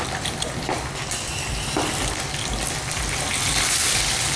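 Chicken wings deep-frying in a pot of oil at about 325–350 °F, a steady sizzling and bubbling from the moisture in the wings hitting the hot oil, swelling louder near the end. Two light clicks come about one and two seconds in.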